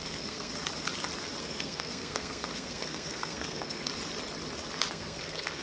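Stir-fry of beef and snow peas sizzling in the pan, a steady hiss with scattered small pops and ticks.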